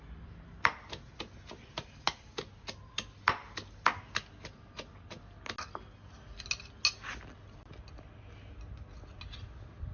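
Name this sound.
mortar and pestle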